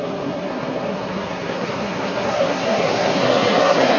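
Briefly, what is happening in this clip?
Passing vehicles rumbling by.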